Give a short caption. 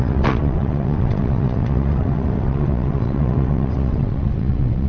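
Steady cabin noise inside an Airbus A330 airliner in flight: the constant rush of airflow and engines heard from a window seat.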